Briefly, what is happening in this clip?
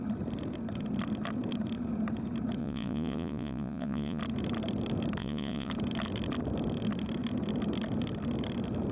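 Steady rush of wind and road noise on a bicycle-mounted action camera climbing slowly up a street, over a steady low hum. Sharp clicks and knocks are scattered throughout.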